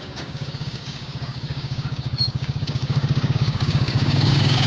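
A motorcycle engine running and growing steadily louder as it approaches.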